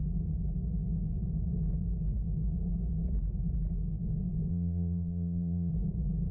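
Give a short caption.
Steady low rumble of wind buffeting the microphone of a camera riding on a road bike, mixed with road noise.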